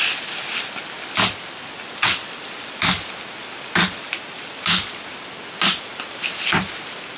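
A blade chopping at a tree branch: eight sharp, evenly spaced chops, a little under one a second, starting about a second in, with a brief rustle of leaves before them.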